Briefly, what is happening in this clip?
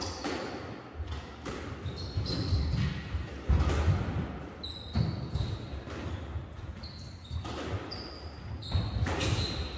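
Squash rally: the ball is struck by the racquets and smacks against the walls and floor in sharp repeated hits echoing around the court, with short high squeaks of shoes on the wooden floor.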